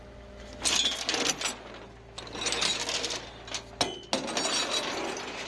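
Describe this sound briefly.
Tow chains and hooks clanking and rattling against metal as they are hooked under a burned-out car, over the steady hum of a tow truck's engine running.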